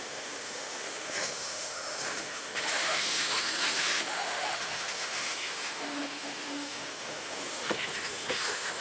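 Water jet from a portable electric pressure washer's spray gun, a steady hiss as it blasts dirt off a car's wheel well and front bumper, getting a little louder about two and a half seconds in.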